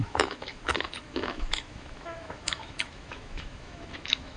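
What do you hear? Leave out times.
A person eating close to the microphone: irregular chewing and crunching with sharp clicks.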